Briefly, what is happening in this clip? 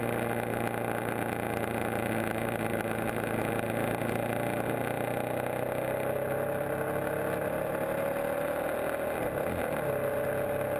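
Motorcycle engine running at road speed, heard from a camera mounted on the bike itself.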